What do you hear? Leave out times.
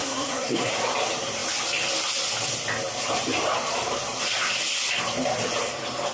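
Water running and splashing as a pug is washed on a tiled shower floor.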